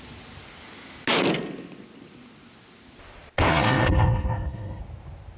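A .218 Bee rifle shot from a Winchester Model 43 cracks about half a second in. The same shot is heard again about two seconds later, slowed down for a slow-motion replay: duller, drawn out and with a long fading tail.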